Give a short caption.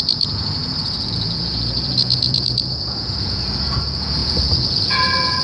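Crickets chirping in a steady high trill.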